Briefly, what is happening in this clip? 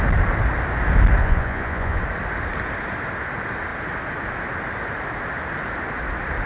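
Steady hiss of storm wind and falling precipitation on an outdoor nest-cam microphone.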